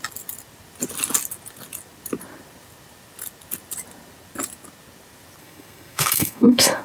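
Small metal and rhinestone jewelry pieces clicking and clinking as hands pick through them and set them down on a cloth: sparse light ticks, with a louder cluster of handling sounds about six and a half seconds in.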